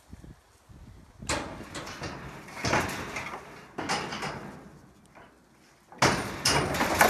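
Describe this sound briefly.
Feral hogs scrambling and banging about in a metal livestock trailer, hooves clattering on the floor and the gate panels rattling, in several loud spells.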